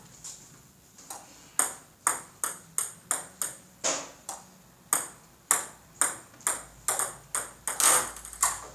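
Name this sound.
table tennis ball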